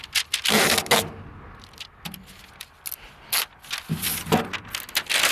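Brown masking paper rustling and crinkling as it is handled and lifted, in short irregular rustles, the loudest about half a second in and again near the end.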